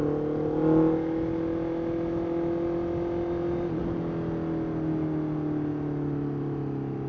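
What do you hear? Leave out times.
Honda CBR650F's 649cc inline-four engine running while riding.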